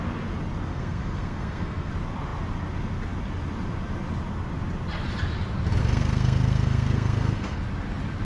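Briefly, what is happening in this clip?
City street ambience with a steady traffic rumble.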